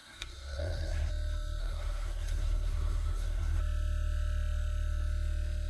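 An electric motor spinning up over about a second, then running steadily with a low hum and a steady whine, presumably driving the rotor of spinning neodymium magnets in an eddy-current water heater. A few light clicks sound partway through.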